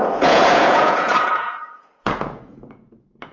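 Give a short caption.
A handful of small balls dropping through a wooden ball-drop board.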